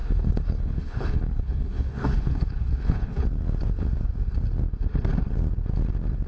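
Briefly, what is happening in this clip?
Toyota Tacoma prerunner pickup driven hard along a rough dirt trail: a constant loud rumble of engine, tyres and rattling body.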